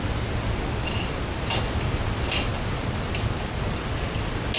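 Telescopic camera pole sections being pulled out and locked, giving a few sharp isolated clicks spaced a second or more apart over faint room tone.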